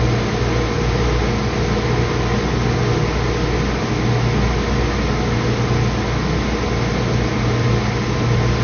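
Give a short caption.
Steady machinery hum of a running Volute ES201 dewatering screw press and its plant equipment: a constant low drone with a few steady higher tones over it and no changes.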